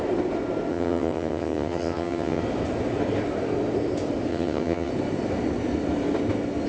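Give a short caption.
Former Eidan 3000 series electric train running at speed, heard from inside the driver's cab: steady running noise with a constant hum.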